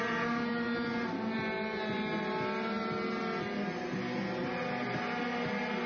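Several small Derbi Variant-engined two-stroke racing motorcycles running at high revs together, their overlapping engine notes rising and falling as the riders ride and shift.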